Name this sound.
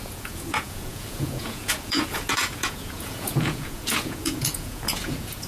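cutlery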